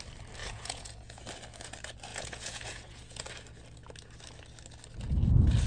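A fast-food sandwich wrapper crinkling and rustling irregularly as a sandwich is unwrapped. Near the end there is a louder, low, muffled rumble close on the microphone.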